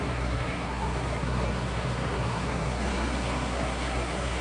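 An engine running steadily with a low, even drone.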